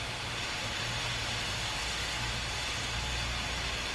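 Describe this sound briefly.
Steady rush of water from a FlowRider surf machine's pumped sheet of water jetting up the ride surface, a continuous hiss with a low rumble underneath that swells and fades.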